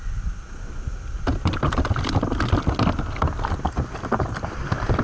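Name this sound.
fishing gear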